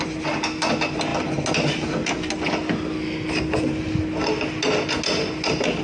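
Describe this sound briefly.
Irregular small metal clicks and rattles as a screwdriver works a screw on a steel door lock's handle faceplate and the loosened faceplate and lever are moved about.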